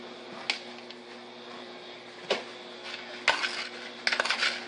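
Plastic pitcher holding sugar and drink-mix powder handled and tipped about for mixing: a few light knocks, then a short rattle near the end.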